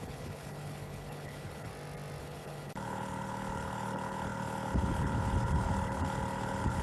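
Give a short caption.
Portable 12-volt air compressor running steadily while inflating a tire that was aired down for sand. It makes a steady hum.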